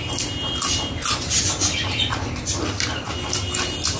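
Close-miked eating sounds: chewing with many short, sharp wet clicks and smacks. Twice a faint, short, high squeak sounds, near the start and again near the end.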